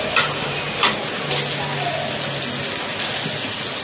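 Oil sizzling steadily in a kadhai as a batter-coated bread and potato patty shallow-fries, with two sharp clicks about half a second and a second in. The sizzle starts to swell at the very end as another batter-dipped patty is lowered into the hot oil.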